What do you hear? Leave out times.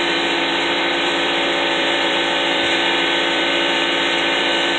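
A machine drones loudly and steadily.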